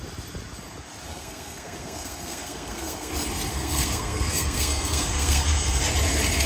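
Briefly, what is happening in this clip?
A tram passing close by on street rails.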